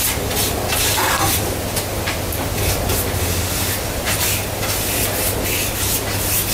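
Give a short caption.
Small paintbrush swiping wood stain onto a wooden rifle stock: faint, quick bristle strokes scratching over the wood.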